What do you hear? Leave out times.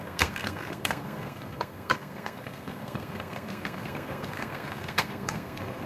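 OO gauge model locomotive, a Hornby Mallard running on a Flying Scotsman chassis and motor, running slowly along the track with a rake of coaches. A faint, steady low hum and rail rumble grows a little louder, with irregular sharp clicks from the wheels on the rail joints and points.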